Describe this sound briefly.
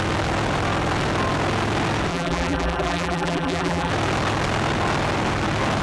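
Motorcycle cruising at highway speed heard from its own onboard camera: heavy wind rush over the microphone with the engine's steady low drone underneath, no changes in revs.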